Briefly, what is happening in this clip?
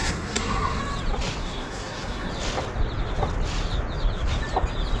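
Chickens clucking, with short chirps and calls throughout.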